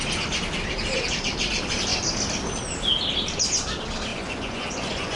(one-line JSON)
{"title": "stromboli, ginostra - lots of birds in a tree", "date": "2009-10-20 18:30:00", "description": "early evening, lot of birds in a tree", "latitude": "38.79", "longitude": "15.19", "altitude": "46", "timezone": "Europe/Rome"}